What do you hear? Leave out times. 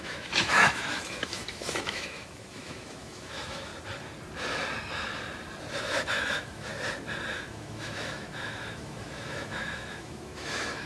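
A man panting and gasping, with scuffs and rustles of clothing and gravel as his leg and shoe are handled.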